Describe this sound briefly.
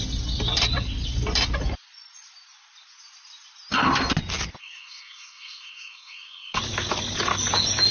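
Wet cement pouring from a miniature cement mixer's tipped drum into a small tin bucket, with a steady high whine over it.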